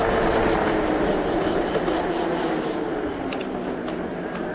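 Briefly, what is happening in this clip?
Specialized Turbo Levo e-bike's mid-drive motor whining steadily under pedalling, mixed with tyre noise on asphalt and wind on the microphone.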